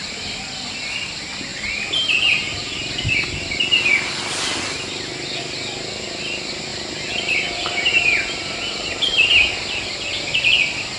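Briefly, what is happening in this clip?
Evening outdoor chorus: small birds chirping over and over, with a steady high insect drone beneath and a few short clicks.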